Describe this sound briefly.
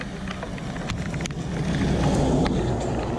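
Highway traffic passing on a wet road: tyre hiss and engine noise over a steady low rumble.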